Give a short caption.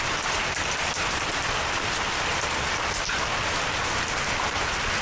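Steady rain: a dense, even hiss with many scattered sharper drop ticks.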